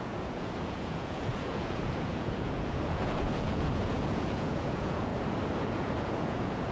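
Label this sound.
surf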